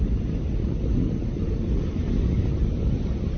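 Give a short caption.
Wind buffeting the microphone in a steady low rumble, over the wash of rough surf.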